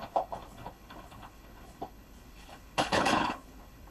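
A small thin metal cutting die being positioned on cardstock: a few light clicks, then a short rattling clatter about three seconds in.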